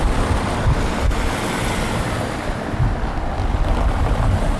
Park Spoor Noord, Antwerpen, België - Kinderkopkes
Recorded close to a street with cobbles. In our Dutch dialect we also use the word "Kinderkopkes" for this typical cobbles. It's roughly translated in little children's heads. I used the X-Y microphone of the H4 recorder. No wind protection, but luckily there wasn't to much wind.
29 March 2013, 16:30